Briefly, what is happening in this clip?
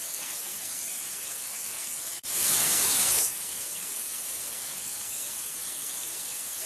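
Stovetop pressure cooker hissing steadily as steam escapes under pressure while it cooks toward its whistle.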